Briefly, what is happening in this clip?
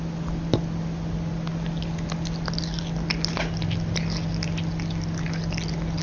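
A Devon Rex cat chewing raw meat, with rapid wet smacking and crunching clicks and lip-licking.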